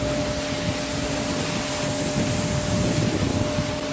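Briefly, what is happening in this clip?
Pressure washer spraying a jet of water across a car bonnet.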